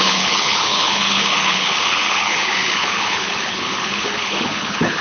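Large prize wheel spinning, its pointer clicking over the pegs so fast that the clicks run together into a rattle, which slowly fades as the wheel loses speed.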